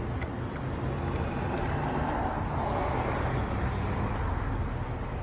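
Steady rumble of road traffic that swells a little around the middle, with a few faint clicks.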